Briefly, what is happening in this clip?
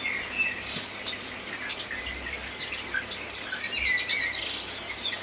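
Birdsong: high chirps and a rapid trill of evenly spaced notes.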